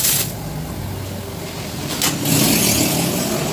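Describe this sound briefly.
Plastic bags rustling briefly.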